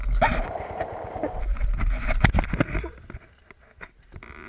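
Yamaha YBR125 motorcycle engine labouring on a steep, rocky dirt climb amid knocks and rattles, then sharp impacts as the bike tips over. The engine sound cuts off about three seconds in, leaving only a few faint knocks and scrapes.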